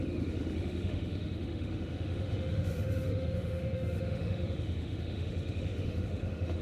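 Can-Am quad bike (ATV) engine idling steadily.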